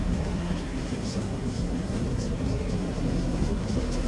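Marker pen writing on a whiteboard: a series of faint, short strokes as letters are written.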